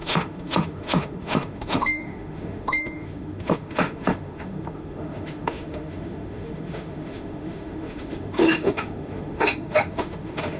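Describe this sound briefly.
Kitchen knife chopping peeled potato and later carrot on a bamboo cutting board.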